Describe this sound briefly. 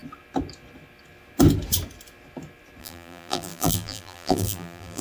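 Scattered clicks and knocks of hard plastic as hands work a washer fluid pump and its wiring connector loose from the washer reservoir.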